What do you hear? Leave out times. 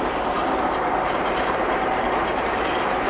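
Fortschritt E303 self-propelled mower running steadily, heard from inside its cab: a continuous engine and machinery noise with a rattling clatter.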